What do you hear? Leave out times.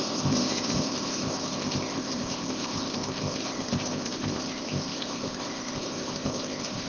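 Vegetables and fish sizzling steadily in a frying pan.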